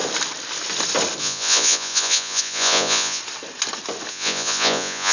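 Black plastic trash bags rustling and crinkling as a hand pushes through them, with a few sharp crackles about one and a half seconds in.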